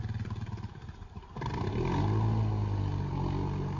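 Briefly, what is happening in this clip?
Four-wheeler (ATV) engine revving hard under load as the quad churns through water and mud, its pitch rising and falling.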